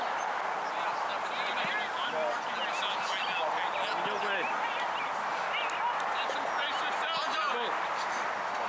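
Distant, indistinct voices of players and spectators calling out across a soccer field over a steady outdoor background hum, with a louder shout about seven seconds in.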